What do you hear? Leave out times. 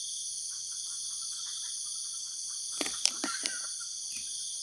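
Steady, high-pitched chorus of forest insects.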